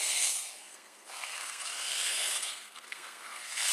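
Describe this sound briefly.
Skis hissing and scraping over snow as a skier turns down the slope.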